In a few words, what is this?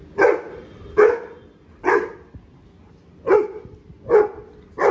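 dog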